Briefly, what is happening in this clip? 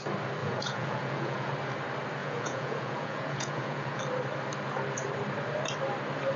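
Close-miked eating of soft roti dipped in arbi curry.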